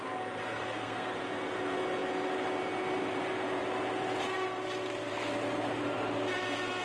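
Tigercat wheeled feller buncher running steadily under load, a constant machine hum with several held tones, as its felling head grabs and cuts bamboo stems. Brief rushes of noise come about four and a half seconds in and again near the end.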